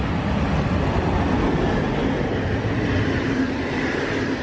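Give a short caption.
Electric locomotive-hauled passenger train running through a station at speed.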